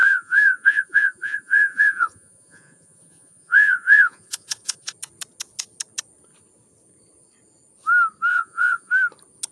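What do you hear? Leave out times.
Trucukan (yellow-vented bulbul) call.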